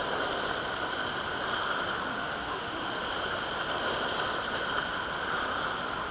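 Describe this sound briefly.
Shallow surf washing and foaming over a rocky reef, a steady rush of water with no distinct splashes.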